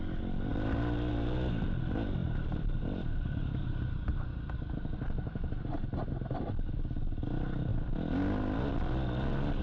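Dirt bike engine heard on board while being ridden along a dirt track, revving and changing pitch with the throttle. It eases off around the middle, then climbs in revs again near the end.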